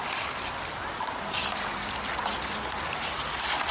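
A rubber handball slapped by hand and rebounding off a concrete wall and court during a rally: a few sharp, irregularly spaced smacks over steady outdoor background noise.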